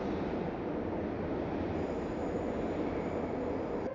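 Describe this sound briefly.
Milan Metro trains running through the station.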